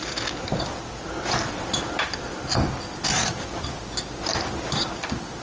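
Carving knife pushed straight into a basswood block and paring out small chips as stop cuts are made: a series of irregular sharp clicks and snaps, the loudest about two and a half seconds in.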